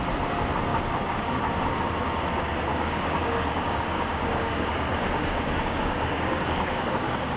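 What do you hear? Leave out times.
Heavy diesel machinery running steadily and loudly.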